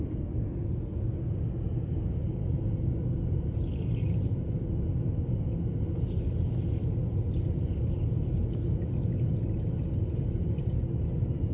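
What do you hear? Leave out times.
Low, steady rumble of an Airbus A350-900 heard inside the passenger cabin.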